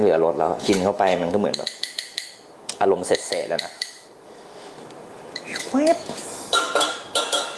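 A metal spoon clinks and scrapes against a fine-mesh metal strainer and a stainless saucepan as gravy is pushed through the strainer. There are sharp, ringing metal clinks, and the loudest come near the end.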